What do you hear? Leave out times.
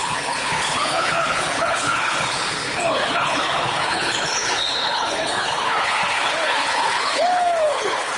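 Basketball game on a hardwood gym court: the ball bouncing, sneakers squeaking in short gliding chirps.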